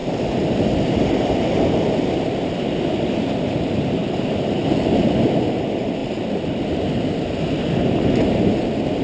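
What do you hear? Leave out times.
Sea surf washing onto the beach: a steady rushing that swells and eases.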